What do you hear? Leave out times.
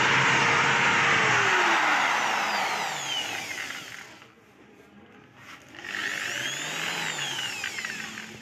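Electric drill with a rotary sanding attachment running steadily and scraping over a refrigerator's sheet-metal panel, sanding it down.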